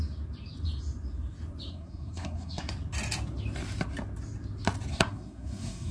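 Light clicks and taps of a small amplifier circuit board and its wires being handled, turned over and set down on a wooden bench, over a steady low hum. Two sharper clicks come about five seconds in.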